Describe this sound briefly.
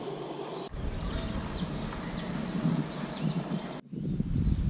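Outdoor ambience in short clips joined by abrupt cuts: gusts of wind buffeting the microphone.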